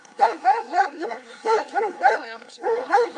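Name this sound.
dog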